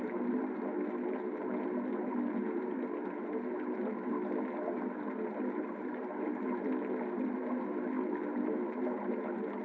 Singing Fountain, Prague Castle
The singing fountain at Belveder within Prague Castle was cast in the 1560s from bronze mixed with bell metal. The water jets produce a complex of tones that are best heard by ear from underneath. This recording was made by a hydrophone in the fountain pool.